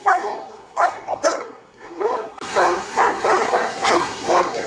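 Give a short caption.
Shelter dogs barking in their kennels.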